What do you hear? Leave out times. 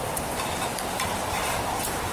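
Steady hiss of rain, with a metal spoon clinking against a metal cup a few times as tea is stirred and sipped.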